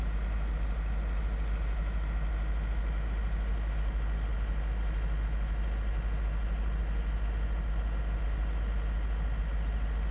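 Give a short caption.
Tugboat's diesel engine running steadily as a deep drone, heard up close from on board the tug while it tows a container ship off its berth.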